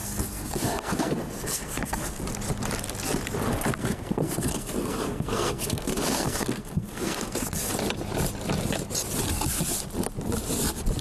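A long cardboard shipping box being turned over and opened by hand, its flaps scraping, bending and rustling, with many small irregular knocks and crackles.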